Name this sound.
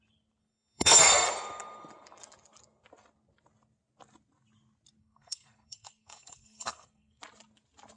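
gunshot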